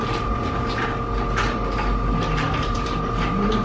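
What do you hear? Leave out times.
Tensile testing machine's drive running steadily with a constant whine while its crosshead slowly pulls a crimped cable held in pneumatic grips, with light irregular clicks scattered through. The grips are at low clamping pressure (about 1.5 bar), so the cable is slipping rather than breaking.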